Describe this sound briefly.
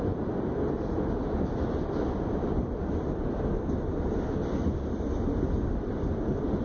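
R68 subway car running at speed through a tunnel, heard from inside the car: a steady, loud rumble of wheels on the rails.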